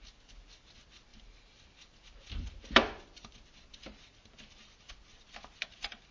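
Gloved hand handling the loosened crankshaft pulley bolt of a Subaru engine: faint rubbing and a few small clicks, with one sharp click about two and a half seconds in.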